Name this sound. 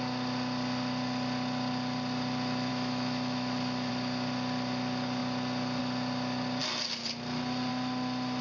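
wood chipper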